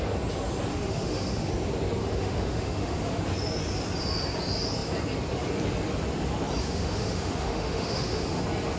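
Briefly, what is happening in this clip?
Station escalator running under the rider.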